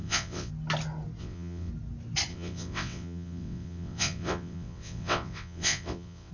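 About a dozen sharp clicks at irregular intervals, some in quick pairs, over a faint low hum.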